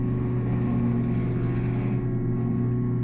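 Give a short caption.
Takeuchi TB285 excavator's diesel engine running steadily at working speed, driving the hydraulic Blue Diamond severe duty rotary cutter as it works in heavy brush, heard from inside the cab.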